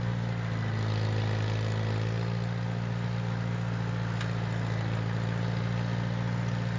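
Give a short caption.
Old tractor's engine running as it is driven and manoeuvred on snow.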